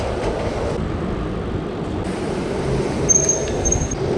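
Steady wind rumble and rolling noise on a handlebar-mounted camera as an e-bike rides along a city street. A brief high-pitched squeal about three and a half seconds in.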